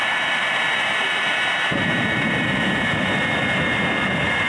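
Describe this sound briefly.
Jet dragsters' Westinghouse J34 turbojet engines running with a steady high whine.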